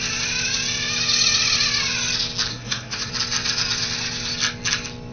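Small electric drive motor and gearing of a robot RC car whining, the pitch rising and falling as it speeds up and slows. Then comes a couple of seconds of rapid stuttering clicks and rattles as it starts and stops, and it goes quieter near the end.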